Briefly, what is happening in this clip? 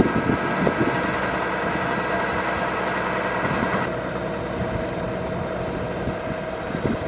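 Kubota DC-105X rice combine harvester running steadily, its diesel engine and grain unloading auger working while threshed rice is discharged from the spout into a sack.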